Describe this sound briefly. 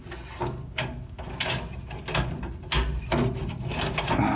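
Catalytic combustor in its metal housing being jimmied up into place inside a Regency i1500 wood insert's steel firebox: irregular light metal clicks, taps and scrapes.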